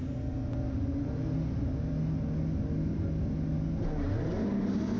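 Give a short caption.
Racing car's engine heard from inside the cabin.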